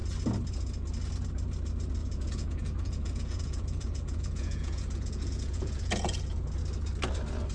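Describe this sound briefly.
A fishing boat's engine running steadily as a low drone, with a few sharp knocks now and then.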